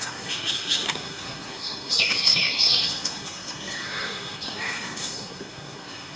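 Small birds chirping, with short high calls and two quick falling whistled notes about two and three seconds in.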